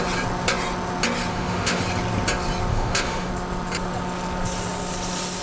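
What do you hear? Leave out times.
Street food cooking: irregular sharp clicks and knocks of cooking utensils over a steady machine hum.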